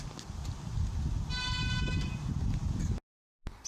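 A miniature railway locomotive sounds one toot of its horn, lasting under a second, about halfway through. Under it there is a low rumble and scattered clicks, which could be train wheels on the track. The sound cuts off abruptly a little after three seconds.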